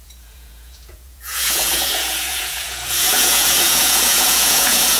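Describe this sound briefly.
Rice grains being swished and rubbed by hand in water inside a rice cooker's metal inner pot: a fast, even swishing.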